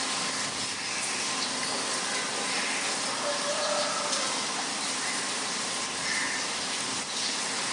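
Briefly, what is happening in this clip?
Heavy rain falling steadily, with short bird chirps heard now and then over it.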